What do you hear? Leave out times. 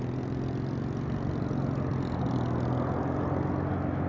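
Jet noise from a Eurofighter Typhoon's twin Eurojet EJ200 turbofans as the fighter flies its display.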